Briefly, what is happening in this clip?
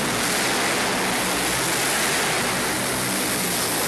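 Several pit bike engines revving hard and constantly, rising and falling in pitch as the bikes accelerate and brake around the track, loud throughout with no let-up.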